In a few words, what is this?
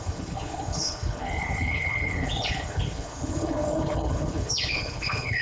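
birds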